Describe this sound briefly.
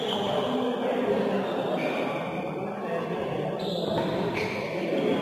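Indistinct voices echoing in a large hall.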